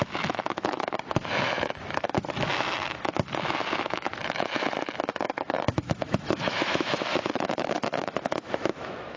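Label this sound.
fireworks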